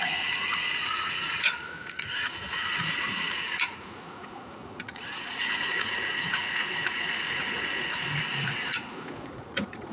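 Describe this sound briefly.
Clicks and plastic snaps of a battery-powered Plarail toy engine being handled and fitted together.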